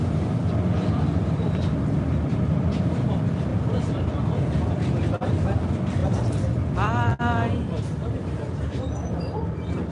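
Steady low rumble of a passenger ferry's engines under way. A person's voice calls out briefly about six and a half seconds in.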